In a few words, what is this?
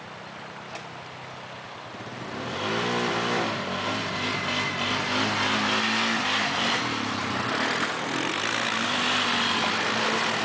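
ATV engine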